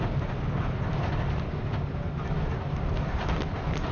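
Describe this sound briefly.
Volkswagen-chassis city bus (Busscar Urbanuss body) heard from inside the passenger cabin while under way: steady engine and road noise.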